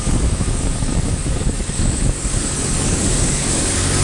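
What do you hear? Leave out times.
An engine running with its pitch slowly rising and falling, under heavy wind rumble on the microphone.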